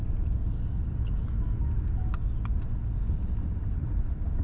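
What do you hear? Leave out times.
Steady low rumble of a Marcopolo Paradiso G8 1800 DD double-decker coach, heard from inside the passenger cabin as it pulls off the highway into a stop.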